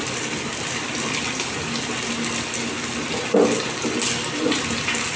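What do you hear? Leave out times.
Battered banana fritters deep-frying in hot oil, a steady crackling sizzle.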